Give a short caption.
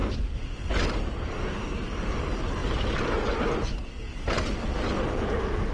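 Mountain bike descending a dirt and gravel trail: wind rumbling on the camera microphone over the rolling noise of the tyres, with scattered rattles and clicks from the bike.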